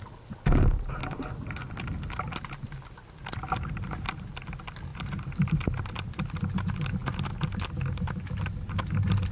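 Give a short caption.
Underwater sound picked up by a camera mounted on a speargun: a low water rumble with scattered faint clicks and crackle.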